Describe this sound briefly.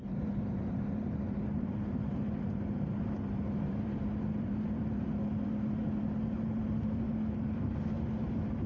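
A car driving on a paved highway, heard from inside the cabin: steady engine hum and tyre noise.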